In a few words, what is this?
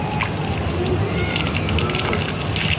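pouring water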